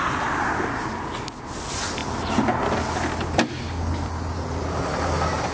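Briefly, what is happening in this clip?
Audi RS5's 4.2-litre V8 idling steadily with a low hum.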